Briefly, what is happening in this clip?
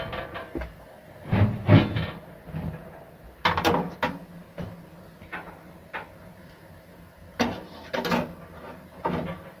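Irregular metallic clanks and knocks from a sheet-metal wood stove as its door and the kettle inside are handled.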